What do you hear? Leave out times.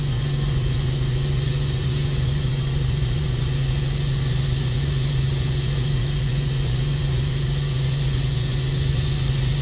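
Helicopter cabin noise in flight: the steady drone of the engine and rotor, a strong low hum with a fast flutter beneath it, unchanging throughout.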